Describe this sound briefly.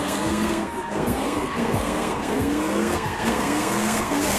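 Pontiac G8 sedan doing donuts: the engine revs up and down again and again while the spinning tires squeal and skid.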